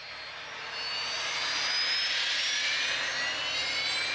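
Cessna Citation M2 business jet taxiing, its twin Williams FJ44 turbofans whining at taxi power. The jet noise grows louder about a second in, with several high whining tones that slide upward in pitch.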